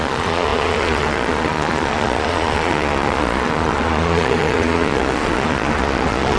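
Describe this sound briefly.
Road traffic on a town street: cars driving past one after another, a steady noise of engines and tyres that swells and eases as vehicles go by.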